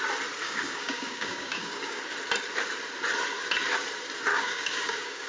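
Mutton pieces sizzling in hot oil with onions in a pressure cooker pot, stirred with a wooden spatula. Steady frying hiss with repeated short scrapes and knocks of the spatula against the pot.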